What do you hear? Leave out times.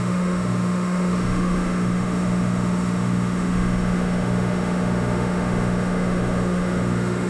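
Isomac espresso machine's pump running with a steady hum while pulling a shot of espresso.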